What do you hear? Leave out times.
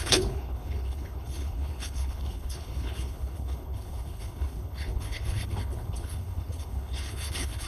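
400-grade wet-or-dry abrasive paper rubbed quickly back and forth along the chrome spokes of an old BMX wheel, scouring off oxidation.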